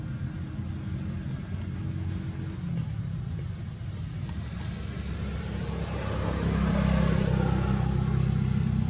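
A motor vehicle's engine running with a steady low hum, growing louder with a rushing hiss as it passes, loudest about six and a half to seven and a half seconds in, then fading.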